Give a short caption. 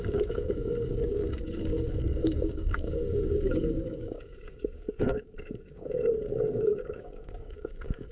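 Muffled underwater sound from a camera below the surface: a steady low rush of moving water, with a few sharp clicks.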